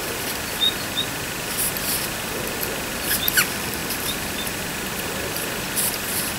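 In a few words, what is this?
crochet hook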